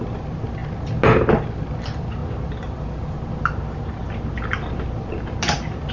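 Cooked clam shells clinking against each other and against the bowl as a clam is picked out by hand, in a handful of sharp clicks, the loudest about a second in and softer ones spread through the rest.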